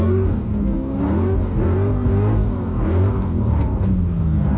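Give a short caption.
LS-swapped V8 in a Mazda Miata NB, heard from inside the cabin, revving up and down again and again while drifting, with tyres skidding.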